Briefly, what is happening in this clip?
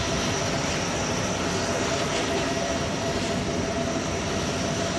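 Four-engined turboprops of Lockheed P-3K2 Orions running on the ground, a steady engine drone with a held whine.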